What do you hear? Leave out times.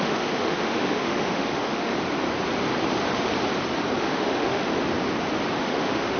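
A river in flood, swollen by record rainfall, rushing through standing waves and whitewater in a loud, steady, even rush of water.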